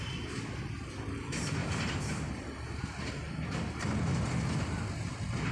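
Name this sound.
engine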